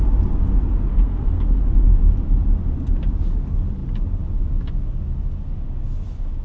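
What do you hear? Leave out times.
A car on the move: a steady low rumble of road and engine noise, with a few faint ticks.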